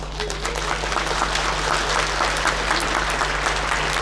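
Audience applauding, the clapping swelling about half a second in, with single sharp claps standing out above it.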